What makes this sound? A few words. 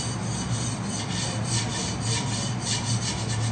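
griddle scraping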